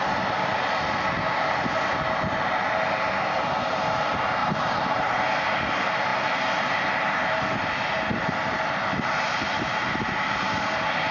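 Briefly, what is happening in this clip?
Embraer 175 airliner's twin GE CF34-8E turbofan engines running at taxi power.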